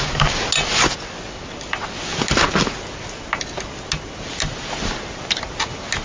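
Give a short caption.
Gloved hands cleaning and handling a chainsaw that is not running: scattered scrapes, rustles and clicks.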